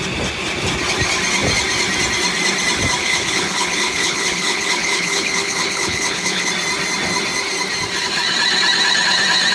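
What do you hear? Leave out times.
Metal lathe cutting a spinning part, the tool squealing at a high pitch that shifts through the cut over the steady hum of the machine.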